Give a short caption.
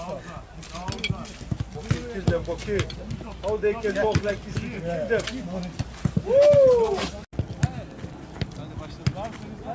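A football being kicked and headed back and forth over a low net in foot tennis, making short sharp thuds at irregular intervals.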